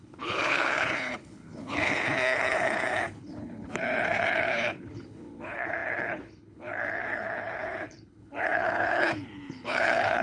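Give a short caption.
A camel bawling over and over while it is pushed and pulled off a truck.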